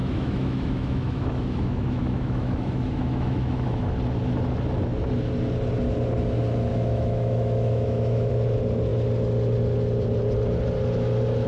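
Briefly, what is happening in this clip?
Motorcycle engine running at a steady cruise, with wind rushing over the microphone.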